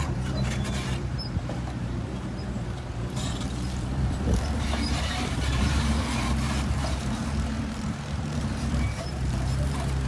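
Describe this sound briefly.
Heavy earthmoving machine's diesel engine running steadily.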